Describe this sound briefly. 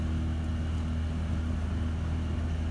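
Vehicle engine and tyres droning steadily with a deep, even hum, heard from inside the cab while driving along a dirt road.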